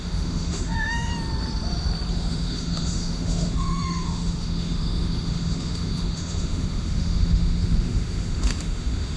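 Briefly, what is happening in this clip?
Cats meowing.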